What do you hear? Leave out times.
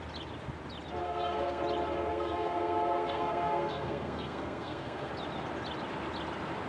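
Horn of an approaching CN freight locomotive (CN 5413), sounded as two long blasts.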